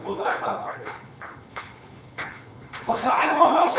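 Table tennis rally: the ping-pong ball clicking off the bats and the table about three times a second, with men's voices over it early on and near the end.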